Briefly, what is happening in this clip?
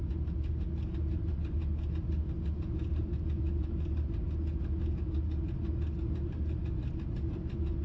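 Freight locomotive cab noise: a steady low rumble with a constant hum that does not change.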